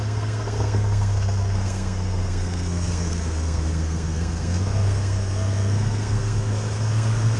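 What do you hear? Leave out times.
Chevrolet Niva's four-cylinder engine running under load at steady revs as the car works in a deep, icy puddle.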